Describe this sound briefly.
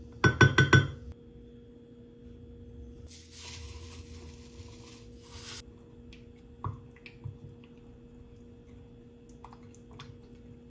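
Seasoning sauce being mixed in a glass mug: soft taps and clicks of a wooden spoon over a steady low hum.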